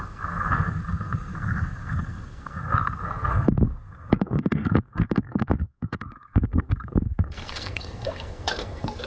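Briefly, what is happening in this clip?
Water splashing and churning as a person wades through a shallow creek and scoops at fish with a pot.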